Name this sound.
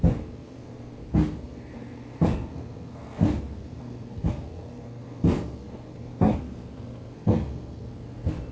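clothes dryer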